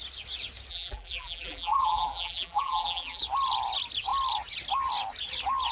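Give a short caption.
Birds calling: a steady run of quick, high chirps.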